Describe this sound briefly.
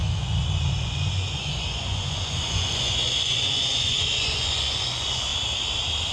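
Small quadcopter's electric motors whining overhead, their pitch rising and falling as it manoeuvres, with wind rumbling on the microphone.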